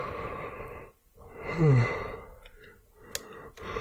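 A man's weary sighs close to the microphone: a long breathy exhale, then a voiced sigh that falls in pitch about two seconds in, with a small click and another breath near the end.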